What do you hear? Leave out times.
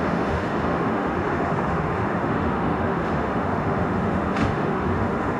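Caterpillar tracked excavator's engine running steadily.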